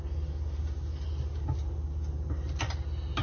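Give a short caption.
A steady low hum.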